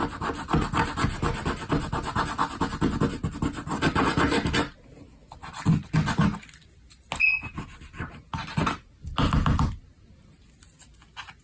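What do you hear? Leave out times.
A handheld scratcher is rubbed rapidly back and forth over a scratch-off picture page, scraping away the coating in long runs of quick strokes with brief pauses.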